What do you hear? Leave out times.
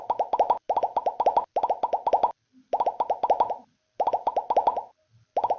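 Ratchet screwdriver clicking in about ten short bursts with pauses between, one burst per return stroke, as a screw is driven in to fix a switch board to the wooden post.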